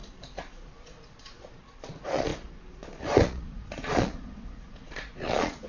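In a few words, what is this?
knife cutting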